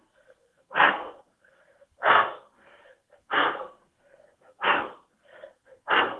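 A woman's sharp, forceful exhales, one about every 1.3 seconds, each timed to a twist of a fast workout exercise.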